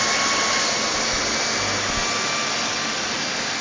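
Master Chef 1600 W upright vacuum cleaner running steadily: a loud rush of air with a high, even motor whine.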